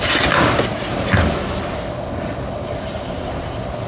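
Cardstock being handled: a couple of brief, soft paper rustles and a short tap in the first second and a half, then only faint room quiet.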